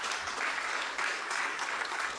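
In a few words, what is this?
applause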